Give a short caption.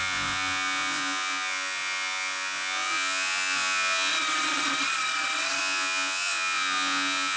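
Oregon CS1500 electric chainsaw with a 15-amp motor running steadily as it cuts through a seasoned 24-inch log, its whine wavering slightly in pitch as the chain bites.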